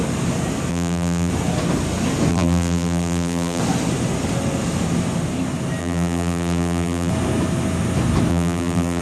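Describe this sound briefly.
A JR West electric commuter train standing at a platform, its equipment giving a steady low hum.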